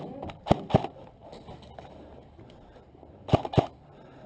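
Airsoft guns firing sharp single shots, mostly in quick pairs, with a faster run of several shots near the end.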